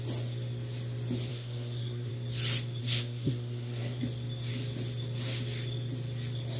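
Hands kneading sticky bread dough on a countertop: soft, faint squishing and brushing, with two louder swishes about two and a half seconds in. A steady low hum runs underneath.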